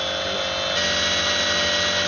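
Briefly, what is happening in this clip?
Brushless electric motor of an RC model airplane turning its propeller on the ground.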